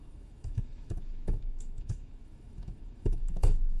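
Computer keyboard being typed on: a run of irregular key clicks, with the loudest strikes bunched near the end.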